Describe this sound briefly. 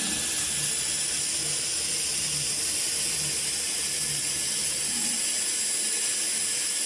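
Steady hiss from a switched-on DMG DMU 100 monoBLOCK five-axis machining center.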